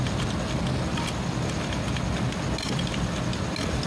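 Small DC motor overdriven at 12 V: a faint, steady low hum with a few sharp crackling clicks, the sign of a motor sparking as it burns out.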